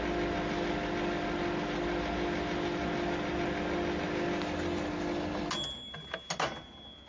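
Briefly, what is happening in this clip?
Gorenje microwave oven running steadily with a hum, heating a cup of water, its high-voltage transformer and capacitor freshly replaced.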